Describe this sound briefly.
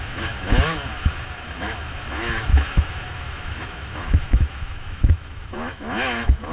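Dirt bike engine heard from the bike itself, revving up and falling back again and again as it is ridden hard around a motocross track. Loud low thumps and buffeting on the microphone run through it.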